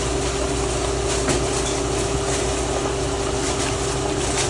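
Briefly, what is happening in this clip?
Spaghetti boiling in a large pot of water, a steady bubbling hiss, as a plastic spoon stirs it, with a few faint knocks of the spoon against the pot.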